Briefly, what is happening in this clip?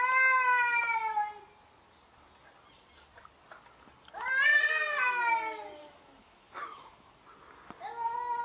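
Domestic cat yowling in a face-off with another cat.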